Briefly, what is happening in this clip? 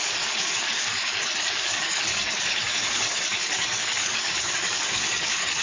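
Red-hot metal ball hissing and sizzling steadily as it melts down into a block of ice, the meltwater flashing to steam where it touches the metal.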